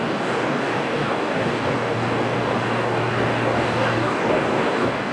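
Steady street traffic noise, with a low steady hum for a few seconds in the middle.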